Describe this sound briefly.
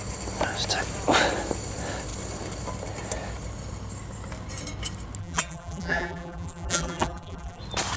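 Small wood fire crackling in a folding twig stove, with irregular sharp pops and light knocks over a faint steady low hum.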